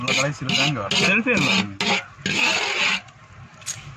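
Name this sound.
cooking pot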